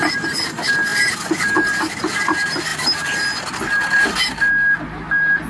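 A bulldozer's reversing alarm beeping in a steady rhythm, about three beeps every two seconds, over the clanking of its steel crawler tracks. The beeping stops shortly before the end.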